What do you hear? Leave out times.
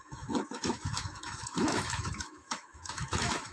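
Stiff plastic weaving tape (pattai wire) rustling, crackling and clicking as the strips are handled and threaded through a woven tray.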